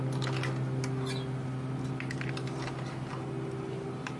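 A metal spoon clicking and clinking against an aluminium pot and hard snail shells as boiled snails are scooped out, with a steady low hum underneath that stops near the end.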